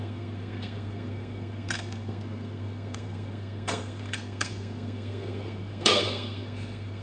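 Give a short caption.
Stainless-steel piston funnel clicking and clinking now and then as its lever is worked to release liquid into a mould, over a steady low hum.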